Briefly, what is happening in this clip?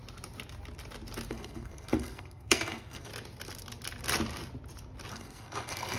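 A parcel being handled and unwrapped by hand: crinkling and tearing of the packaging, with scattered clicks and a few louder knocks.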